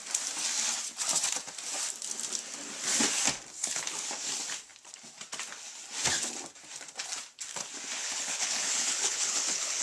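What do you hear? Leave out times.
Cardboard shipping box being opened and handled: flaps rustling and knocking, cardboard scraping and rubbing, with many small knocks throughout.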